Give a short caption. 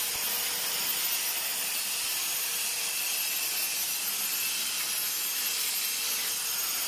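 Electric angle grinder running steadily with a high whine while grinding.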